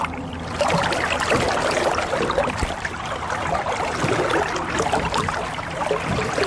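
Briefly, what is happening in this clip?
Water trickling and bubbling in a hydroponic system, over a steady low hum.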